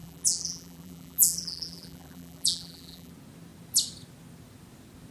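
Chipmunk giving four sharp, high-pitched chip calls about a second apart, each dropping quickly in pitch.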